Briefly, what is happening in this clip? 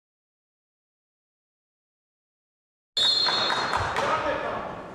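Volleyball rallies in a sports hall: players' voices shouting and calling over the thuds of the ball being hit, with short high tones several times.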